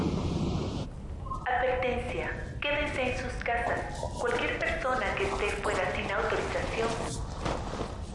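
A man's strained, wordless cries and grunts in a run of short bursts, from about one and a half seconds in to about seven and a half seconds in, as he grapples with someone.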